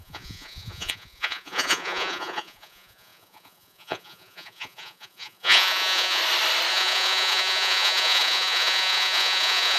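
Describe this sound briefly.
Power drill with a pocket-hole bit boring into wood through a pocket-hole jig: after a few knocks and clicks as the bit is set in the guide.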